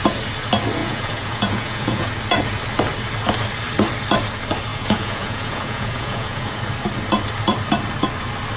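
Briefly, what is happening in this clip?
A wooden spatula stirring and scraping a simmering mixture in a non-stick frying pan, with a steady sizzle and bubbling under irregular knocks of the spatula against the pan.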